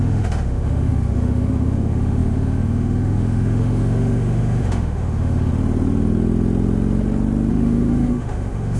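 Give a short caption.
2015 Harley-Davidson Freewheeler trike's V-twin engine on its factory exhaust, heard from the rider's helmet. It runs at low revs for the first part.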